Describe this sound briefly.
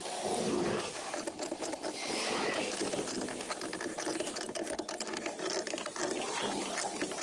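Pipe wrenches working the threaded steel fittings of a gas meter riser: scattered sharp metal clicks and scrapes over a low rumble.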